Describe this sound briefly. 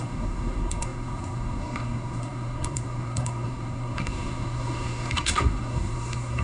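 Sparse, faint clicks of a computer keyboard being typed on.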